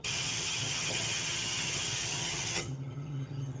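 A steady hiss from dental equipment starts suddenly and cuts off after about two and a half seconds, over a low steady hum that carries on.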